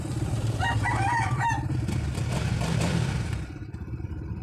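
Honda CBR150R's single-cylinder engine running, rising a little in the middle, then dropping away sharply near the end. A rooster crows about a second in.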